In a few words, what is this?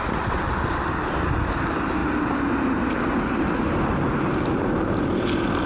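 car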